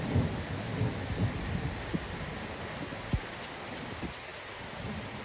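Rain pouring down during a thunderstorm, with a low, uneven rumble of thunder underneath and a few short low thumps.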